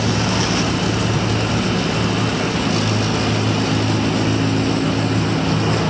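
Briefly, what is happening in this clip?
1998 IHI 28J mini excavator's diesel engine running steadily while the machine travels on its tracks and swings its boom, the engine note dipping and rising a little as it works.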